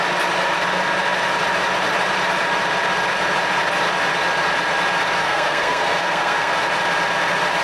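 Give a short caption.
Scania K230UB bus engine idling, heard inside the passenger saloon as a steady low hum with a faint steady whine above it.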